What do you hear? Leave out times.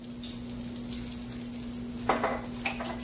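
Scattered clinks and clatter of a glass mason jar being opened and handled.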